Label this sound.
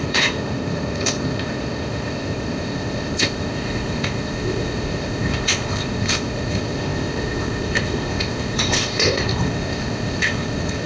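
spoon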